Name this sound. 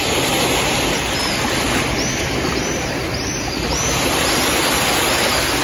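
sea waves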